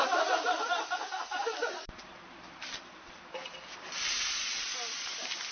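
Mentos-and-cola geyser spraying out of a plastic bottle with a loud hiss, with people's excited voices over it. The hiss cuts off abruptly about two seconds in; after a quieter stretch with a few clicks, the hiss of another geyser starts about four seconds in.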